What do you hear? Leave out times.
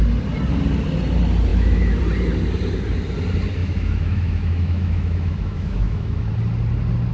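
Road traffic heard from inside a car's cabin.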